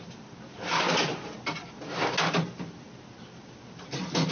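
Scrapes and clunks of someone fetching needle-nose pliers from among the shop tools: a burst about a second in, a sharper, louder clunk near the middle, and another burst near the end.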